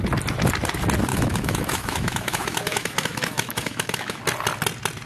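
Rustling and pounding footsteps of a paintball player running and dropping behind an inflatable bunker. Through it come rapid sharp pops of paintball markers firing, clearer in the second half, with one loud pop near the end.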